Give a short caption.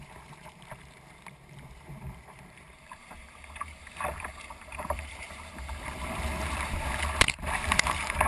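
Water splashing and rushing against a plastic sit-on-top kayak, heard close up from a GoPro mounted on its deck, under a steady low rumble of wind on the microphone.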